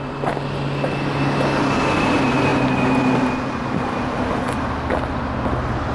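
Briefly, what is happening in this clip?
A passing vehicle.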